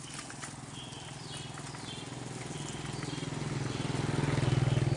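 A vehicle engine running with a low, even hum that grows louder as it approaches, loudest near the end. Short high bird chirps come over it in the first half.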